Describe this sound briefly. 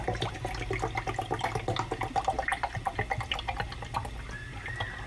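Liquid settling and dripping in a plastic tumbler just filled with milk.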